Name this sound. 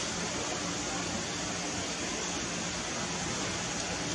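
background noise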